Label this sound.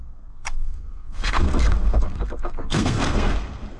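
shotgun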